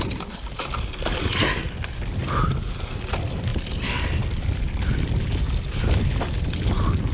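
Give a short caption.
Wind buffeting the microphone in a steady low rumble as a mountain bike descends a rough dirt trail, with frequent rattles and knocks from the bike jolting over the ground.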